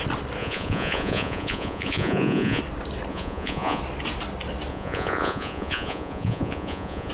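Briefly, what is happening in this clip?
Close-up eating sounds of people eating rice and chicken curry by hand: chewing, mouth noises and the squish of rice being mixed between fingers, broken by a few short louder bursts.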